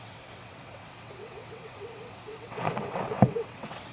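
Turntable tonearm being swung over a spinning flexi disc and lowered: faint handling rustle, then one sharp click as the stylus touches down, about three and a half seconds in, over a steady low hum through the amplifier.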